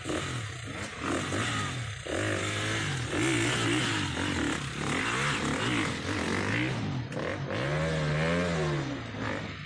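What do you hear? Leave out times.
Dirt bike engine being revved over and over, its pitch swinging up and down as the bike is worked up a muddy bank.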